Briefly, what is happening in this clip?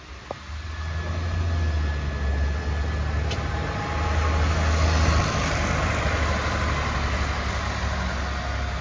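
City transit buses running at a stop: a steady low engine hum over traffic noise.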